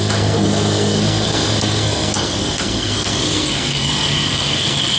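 Steady low hum with a faint hiss, with a few faint light clicks scattered through it.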